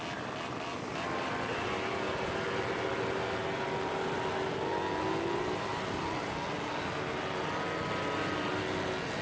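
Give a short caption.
Several moped engines running together in a group ride, their pitches rising and falling independently as the riders speed up and slow down.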